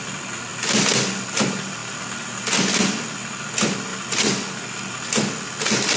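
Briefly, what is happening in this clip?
1940s IBM Electromatic electric typewriter being typed on: irregular power-driven keystrokes over the steady hum of its running motor.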